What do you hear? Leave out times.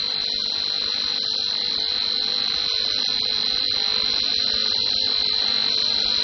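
Airband radio receiver hissing between transmissions, with a steady high-pitched whine over the static, slowly growing louder.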